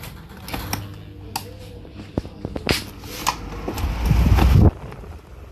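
Electric desk fan being switched on: several sharp clicks from its push-button controls, a brief low motor hum, then the fan's airflow buffeting the microphone, swelling over about a second before cutting off abruptly.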